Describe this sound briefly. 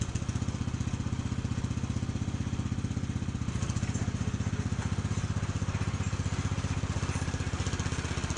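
Garden tractor's small engine running at a steady speed with a fast, even exhaust beat.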